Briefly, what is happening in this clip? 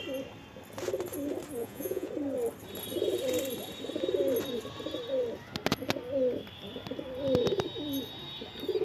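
Domestic pigeons (Desi high-flyers) cooing.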